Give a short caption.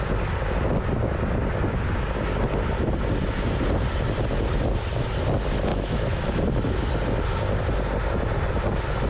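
Steady wind rushing over the microphone of a camera mounted on a road bike moving at race speed in a group of cyclists, with a low rumble of tyres on tarmac underneath.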